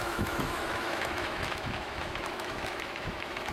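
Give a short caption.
Model train running past close by: a steady hum under the rolling rumble of the locomotive and passenger cars, with many light irregular clicks of the wheels over the track.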